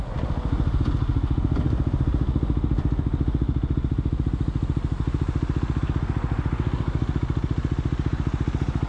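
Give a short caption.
KTM Duke 390 single-cylinder engine running under throttle with a steady drone.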